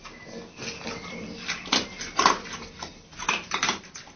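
A small dog eating dry kibble from a metal bowl: irregular crunches of chewing and clatters of food against the bowl.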